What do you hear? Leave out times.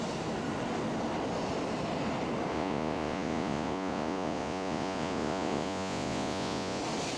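N700-series Shinkansen train pulling out of the platform and gathering speed, its cars passing with a steady rushing noise.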